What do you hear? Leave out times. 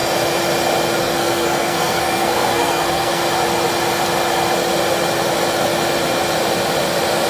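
Bee vacuum running.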